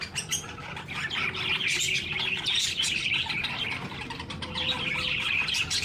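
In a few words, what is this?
lovebird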